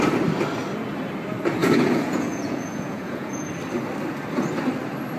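Snowboard grinding down a metal handrail, a scraping rumble with two louder hits about half a second and one and a half seconds in, played through a television's speaker.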